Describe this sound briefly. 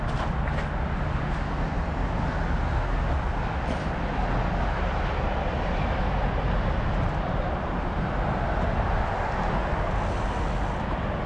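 Steady rush of wind and road noise from riding a Trek Farley fat bike.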